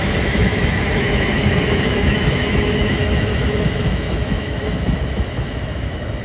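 Train moving on the track: a continuous rumble of wheels and rails, with steady high-pitched tones above it, easing off slightly near the end.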